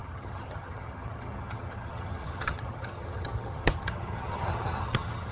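Sparse faint clicks and light knocks of hands working on a workbench, with dull handling thuds, and two short faint high beeps about four and a half seconds in.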